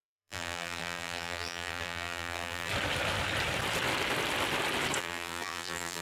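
Hot oil hissing steadily in a wok, starting about half a second in, then sharp crackles and clicks from about five and a half seconds in as marinated prawns begin going into the oil to fry.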